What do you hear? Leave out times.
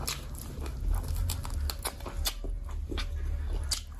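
Close-miked eating sounds: wet chewing, lip smacks and many short sharp mouth clicks as a person eats curry and rice by hand and gnaws meat off a bone, over a steady low hum.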